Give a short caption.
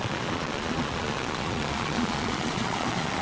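Water rushing steadily over a small rocky cascade.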